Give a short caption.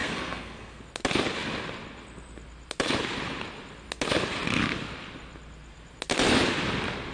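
A Brothers Fireworks 'Call The Shots' 16-shot, 350 g cake firing in sequence.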